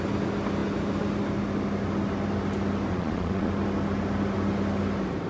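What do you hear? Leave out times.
Komatsu D68ESS crawler bulldozer's diesel engine running steadily as the machine works.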